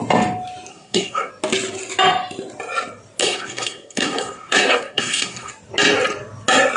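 A spoon knocking and scraping against the side of a bowl while a thick yogurt marinade is stirred and scraped out, in short irregular strokes about two a second.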